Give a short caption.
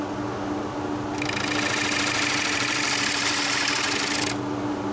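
Wood lathe running with a steady hum while a turning tool cuts the face of a large spinning oak platter, making long stretches of hissing, scraping noise. The cutting noise stops several times as the tool is eased off the wood, leaving the hum.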